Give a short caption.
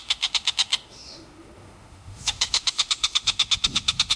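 Oriental dollarbird chattering.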